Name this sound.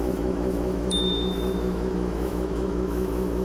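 motorcycle exhaust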